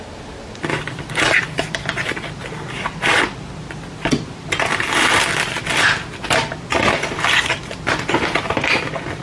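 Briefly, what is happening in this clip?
Hands unpacking a small cardboard box and the plastic-wrapped swab inside.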